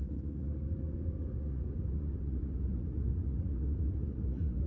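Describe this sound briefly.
Cabin sound of a Boeing 787-9 on its takeoff roll.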